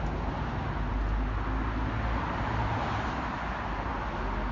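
Street traffic noise: a steady rumble, with a vehicle passing close that swells up and fades again in the middle.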